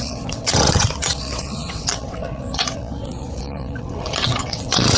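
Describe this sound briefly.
Komatsu G260 two-stroke brushcutter engine driving a 90 mm propeller pump through a gearbox. A few short sharp sounds as it is pull-started.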